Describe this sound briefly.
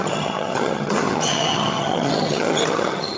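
Squash ball struck by a racket and smacking off the front wall in quick repeated hits, with short squeaks of court shoes on the hardwood floor in between.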